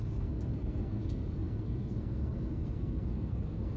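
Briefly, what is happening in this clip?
Steady low rumble inside an Airbus A330-200's cabin as the airliner taxis after landing, its engines running and wheels rolling on the taxiway.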